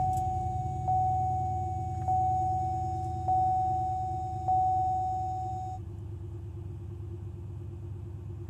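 A 2008 Pontiac Grand Prix GXP's 5.3-litre LS4 V8 starts and settles into a steady idle, heard from inside the cabin. Over it, the car's warning chime dings about five times, a little over a second apart, then stops.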